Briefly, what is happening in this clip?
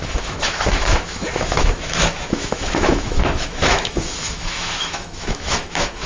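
Several sheets of newsprint being torn at once from the glued binding of a pad: a run of short rips and paper crackles, the sheets coming away with some difficulty.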